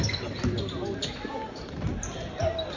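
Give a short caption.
Indoor basketball game.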